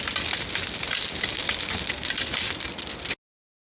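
Forest fire burning through undergrowth, crackling with many sharp pops over a steady hiss. It cuts off suddenly a little after three seconds in.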